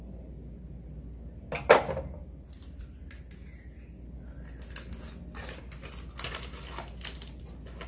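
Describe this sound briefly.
Handling of metal mini tart tins on an aluminium baking sheet as tarts are unmolded.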